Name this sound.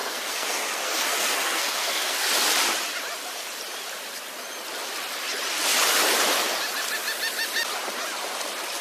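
ocean waves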